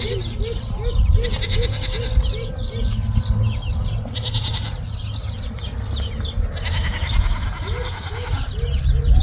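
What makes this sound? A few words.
livestock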